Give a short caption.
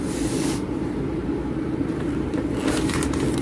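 Thin plastic protective film crinkling in several short bursts as it is peeled by hand off a rubber dashboard mat, over a steady low hum.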